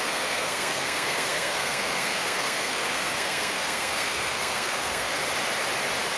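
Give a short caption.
Heavy rain falling steadily on a metal roof, an even, unbroken wash of sound.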